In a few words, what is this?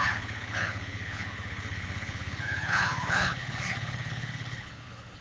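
goose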